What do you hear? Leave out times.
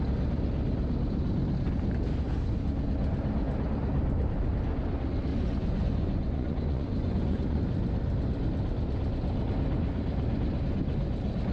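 A small fishing boat's engine running steadily under way, with the hull slapping through choppy water.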